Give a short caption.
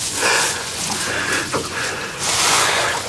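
A person breathing and sniffing, in short irregular puffs.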